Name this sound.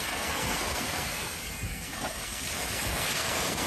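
waves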